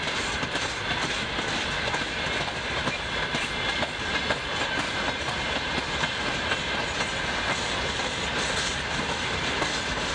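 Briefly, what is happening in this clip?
Freight train of open-top gondola wagons rolling past at low speed and slowing: a steady rumble of steel wheels on rail with a run of clicks over the rail joints, and a thin steady high tone over it.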